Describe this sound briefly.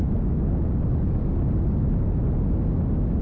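Nitra 22 race boat's V8 engine running at speed, mixed with a steady rush of wind and water. The noise stays even throughout, with no single knocks or changes.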